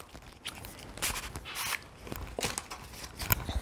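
Cosmetic packaging being handled: a few short rustles of plastic or cardboard and scattered small clicks, with a sharper click about three and a half seconds in.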